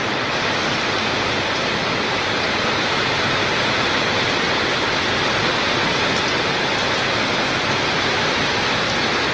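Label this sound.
rain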